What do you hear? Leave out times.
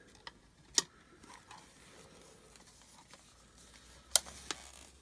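A few sharp clicks with light handling noise between them, from a collapsible Etekcity LED camping lantern and its wire bail handle being handled.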